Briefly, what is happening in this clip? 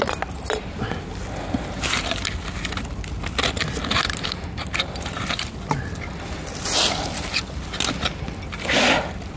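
Hand digging in dirt and roots: a hand tool scraping and raking at the soil, with crunching and scattered sharp clicks.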